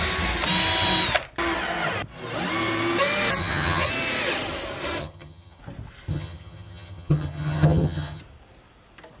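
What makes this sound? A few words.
cordless drill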